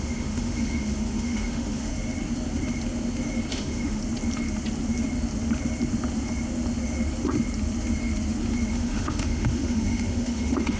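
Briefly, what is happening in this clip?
A steady low rumble with scattered faint ticks.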